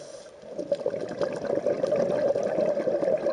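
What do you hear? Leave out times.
A scuba diver's regulator breathing, heard underwater.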